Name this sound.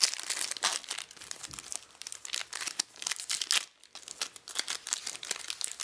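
foil wrapper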